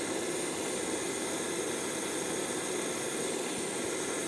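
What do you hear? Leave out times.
Gas torch flame hissing steadily as it heats a twisted copper wire splice for soldering.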